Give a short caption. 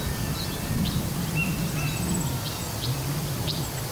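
Small birds chirping and twittering in many short notes over a constant low rumble.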